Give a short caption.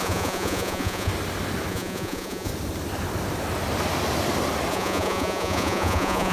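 Small sea waves breaking and washing up a gravel-and-sand beach.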